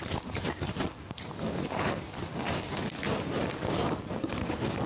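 Crunchy freezer frost ice chewed close to the microphone: a dense, irregular run of crunches. Loose frost crunches as a hand and a spoon scoop it up.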